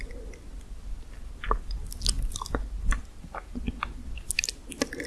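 Soft, irregular clicks and crackles picked up very close to an ASMR microphone, over a low steady hum.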